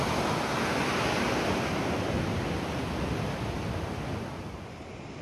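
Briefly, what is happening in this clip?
Ocean surf.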